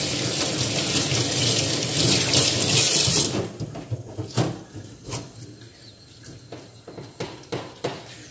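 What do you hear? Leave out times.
Kitchen tap running into a stainless steel sink, the stream splashing over hands and a mesh strainer of sea pineapples as they are rinsed, with a couple of louder knocks.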